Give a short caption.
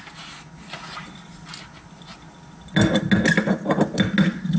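Light metal clicks and clinks of small carburetor parts being handled as the float bowl is fitted onto the carburetor body.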